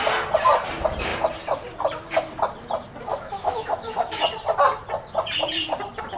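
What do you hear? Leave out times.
Several chickens clucking, a steady run of short repeated clucks.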